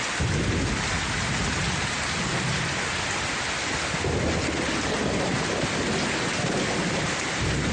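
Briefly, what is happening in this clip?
Heavy rain pouring steadily onto a roof and foliage. Deep rolls of thunder rumble in several times.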